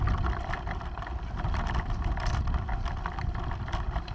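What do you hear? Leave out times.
Bicycle rattling and clattering as it rides over bumpy meadow grass, with heavy wind rumble on the bike-mounted camera's microphone.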